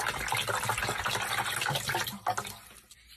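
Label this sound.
pouring liquid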